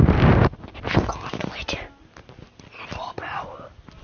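Loud rustling and thuds, with a sharp knock about a second in, then soft whispering near the end.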